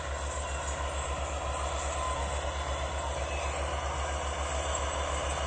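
Massey Ferguson 385 tractors' diesel engines working under load as they pull disc harrows: a steady, rapidly pulsing low drone over a wash of noise, a little louder in the second half.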